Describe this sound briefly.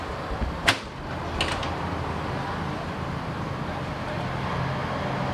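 Solid side panel of a PC case being worked loose and lifted off.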